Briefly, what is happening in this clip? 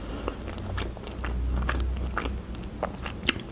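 Close-miked chewing of a mouthful of bread and salami, with many small irregular wet clicks and crunches of mouth and teeth.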